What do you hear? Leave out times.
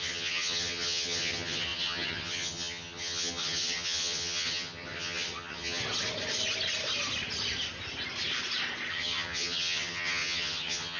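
A flock of budgerigars chattering continuously: a dense mass of warbling, chirps and squawks with no break.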